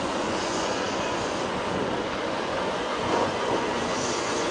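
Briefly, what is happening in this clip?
Heavy diesel earthmoving machinery running steadily.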